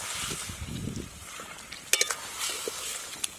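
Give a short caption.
Masala chicken frying in a pan, with a spatula stirring, clinking and scraping against the pan over a steady sizzle.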